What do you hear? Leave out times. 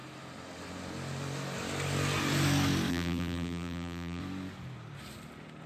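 A motor vehicle passing close by on the street.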